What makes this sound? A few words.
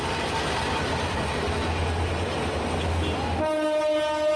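train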